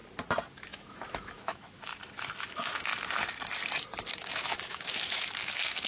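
Clear plastic case of a TOMIX N-gauge model train being opened by hand: a few sharp clicks of the plastic lid, then crinkling and rustling of the packaging from about one and a half seconds in, getting louder toward the end.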